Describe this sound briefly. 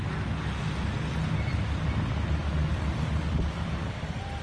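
Steady low outdoor rumble of traffic noise.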